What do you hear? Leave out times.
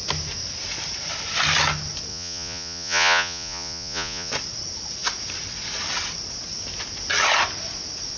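Plasterer's trowel scraping and tapping on freshly applied cement render, in irregular short strokes, some drawn out into longer scrapes. Behind it runs a steady high-pitched drone of insects.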